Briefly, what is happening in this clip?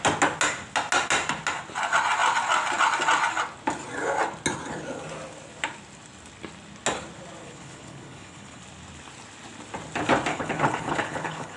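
Steel ladle stirring dal in a metal pan over a gas flame.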